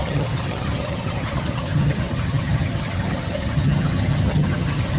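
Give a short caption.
Steady trickling, running water.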